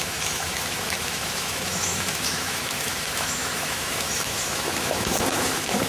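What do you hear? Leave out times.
Light rain falling on dense bush foliage.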